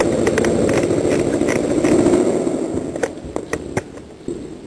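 Airsoft guns firing in long automatic bursts: a dense mechanical rattle with many sharp cracks, easing off after about three seconds.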